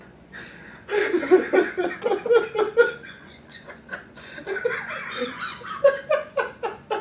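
Two men laughing hard in fits. The laughter breaks out about a second in, eases briefly in the middle, then breaks out again.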